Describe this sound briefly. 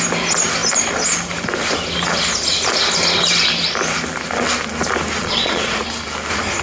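Several songbirds singing and chirping in spring woodland, over footsteps on a dirt trail.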